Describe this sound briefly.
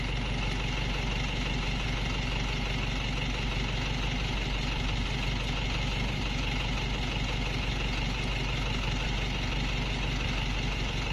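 An engine idling steadily: a low, even hum that does not change.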